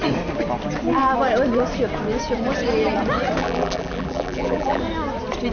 Wolfisheim, France - Wolfisheim Market
Marché aux puces Dimanche 1er Juin 2014, déambulation à travers le marché, enregistrement Zoom H4N